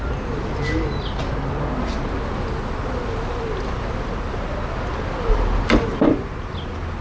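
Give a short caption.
Honeybees buzzing around an opened hive, with a few sharp wooden knocks from the hive boxes being handled.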